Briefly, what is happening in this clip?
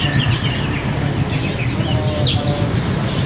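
Many caged songbirds chirping at once, a scatter of short quick notes, many falling in pitch, over a steady low rumble.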